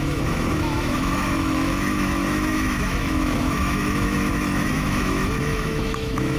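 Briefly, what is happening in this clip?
KTM 690 Enduro's single-cylinder four-stroke engine running while the bike rides over loose sand, its pitch rising and falling with the throttle over steady wind noise.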